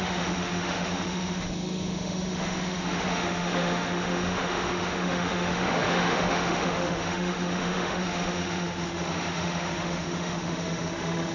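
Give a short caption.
Multirotor's motors and propellers buzzing steadily, heard from a camera mounted on the frame.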